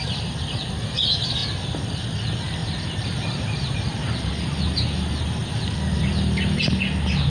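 Birds chirping steadily, a rapid run of short, high, downward-sliding chirps, over a low steady rumble, with one sharp click about seven seconds in.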